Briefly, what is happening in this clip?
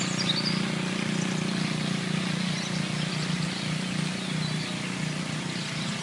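Steady low hum of outdoor background noise.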